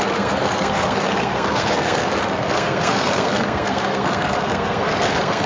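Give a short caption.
Jet ski engine running steadily under way: a constant hum over a loud, even hiss.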